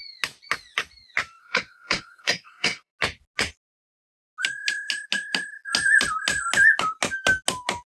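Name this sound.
knocking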